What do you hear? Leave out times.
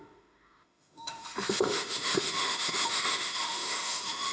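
A scrubber scouring the burnt-on black residue inside a pressure cooker, a continuous rapid rasping scrub.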